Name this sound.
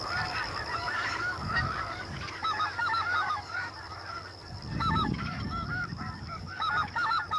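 geese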